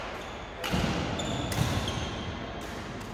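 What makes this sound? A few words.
badminton racket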